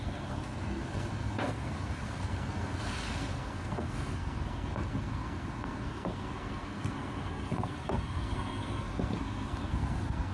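Handling of a large Pioneer Fiery XB 8000 spinning reel: a handful of sharp clicks and knocks, the loudest about eight seconds in, over a steady low background rumble.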